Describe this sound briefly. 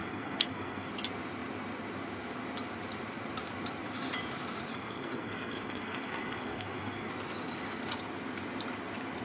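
Egg-coated slices of jenang frying in hot oil in a wok.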